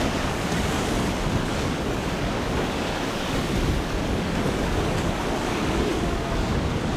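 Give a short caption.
Rough surf breaking and rushing in a steady wash of noise, with wind buffeting the microphone.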